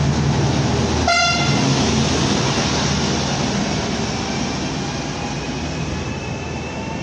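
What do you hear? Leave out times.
Newag Impuls 2 electric multiple unit running along the platform.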